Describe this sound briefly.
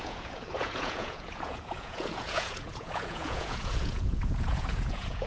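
Water splashing and sloshing around the legs of a person wading through shallow water, in a run of quick uneven splashes.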